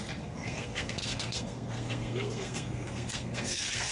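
Soft rustling and a few light clicks of handling as an air rifle is brought down and a person settles prone on a blanket behind it; a short burst of rustling comes just before the end.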